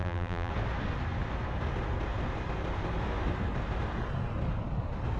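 Steady vehicle and road noise, a continuous low rumble without breaks.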